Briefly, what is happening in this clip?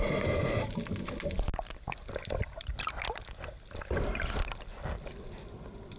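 Underwater sound picked up by a camera.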